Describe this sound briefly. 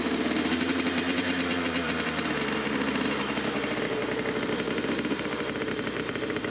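Honda CR85 85cc two-stroke dirt bike engine being kick-started on choke: a short loud sputter.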